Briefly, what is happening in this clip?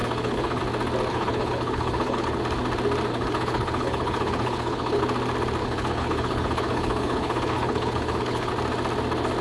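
Film projector running: a steady mechanical clatter from the film-advance mechanism over a constant low hum.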